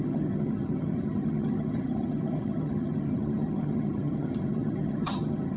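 A steady low mechanical hum, with a few small metal clicks of a screwdriver tip against a switch-plate screw. The sharpest click comes about five seconds in.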